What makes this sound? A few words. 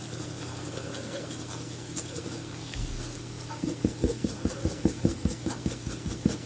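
pencil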